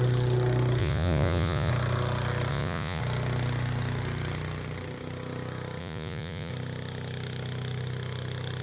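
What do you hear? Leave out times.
Small single-cylinder gasoline engine driving the propeller of a homemade airboat, running steadily at speed with a loud propeller rush.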